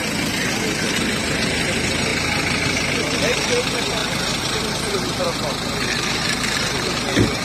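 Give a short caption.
A vehicle engine running steadily in the background, with faint, indistinct voices and general outdoor noise.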